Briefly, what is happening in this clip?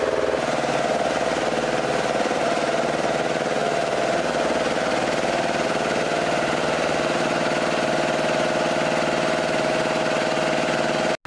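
Steady drone of an idling engine or machine, made of several level tones.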